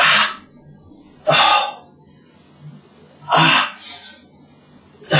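A man's short, hard breaths under exertion during a bodyweight exercise set: four of them, about two seconds apart, one with each repetition, the third the loudest.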